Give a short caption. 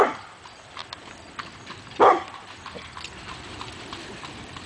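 Pit bull barking in short bouts, single barks and quick runs of two or three.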